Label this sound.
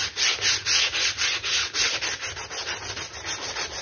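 sandpaper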